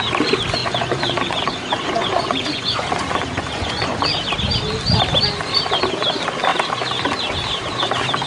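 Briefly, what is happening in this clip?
A group of black and yellow ducklings peeping without pause, a dense stream of rapid, high, short chirps, as they peck feed from a plastic basin, with scattered taps and scuffles.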